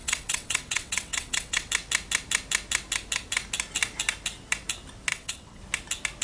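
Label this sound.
exposure timer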